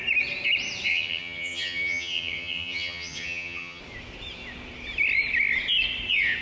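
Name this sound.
birds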